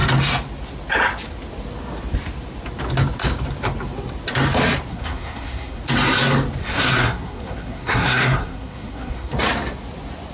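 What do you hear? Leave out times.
Lego Technic plastic parts being handled and fitted together by hand: scattered clicks, knocks and rubbing as a brick and an axle are pushed into the launcher mechanism.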